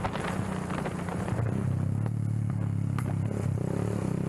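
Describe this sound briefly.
Motorcycle engine running under way.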